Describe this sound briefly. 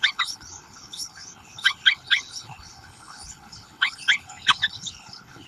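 Nestling songbirds begging.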